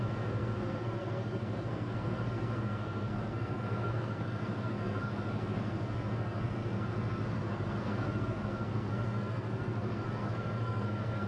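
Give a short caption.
Robin DR400 light aircraft's piston engine and propeller droning steadily in flight, heard from inside the cockpit, with a thin steady high tone above the drone.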